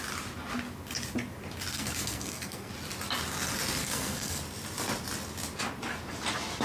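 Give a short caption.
Plastic protective film on a diamond painting canvas rustling and crackling in irregular bursts, with small sharp clicks, as the rolled canvas is unrolled and flattened by hand.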